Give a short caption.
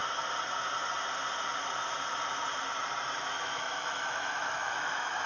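Alpha-type Stirling engine running steadily while driving a generator under load, heated by a gas camping-stove burner: a continuous whirring hiss whose pitch drifts slightly.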